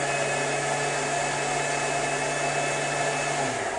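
Electric food processor (cutter) motor running steadily at full speed, puréeing gazpacho vegetables, then switched off near the end, its hum falling in pitch as it winds down.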